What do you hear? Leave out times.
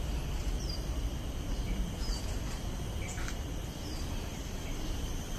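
Outdoor garden ambience: a steady high-pitched insect drone.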